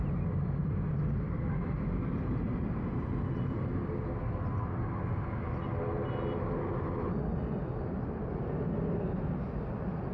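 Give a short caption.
Twin-engine jet airliner climbing away after takeoff, its engines a steady low rumble.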